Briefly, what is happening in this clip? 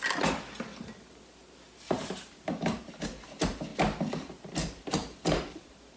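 Plastic knocks and clatter as the blender jar and lid are handled and pressed into place.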